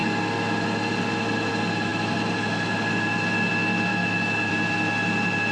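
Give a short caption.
John Deere tractor's engine and driveline running steadily under load while pulling a tillage tool, with several high whines held constant over the rumble.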